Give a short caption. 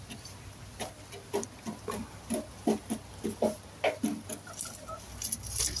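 Domestic hens clucking: a string of short, irregular clucks.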